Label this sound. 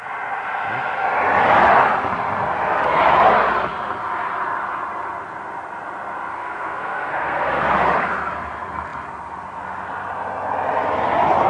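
car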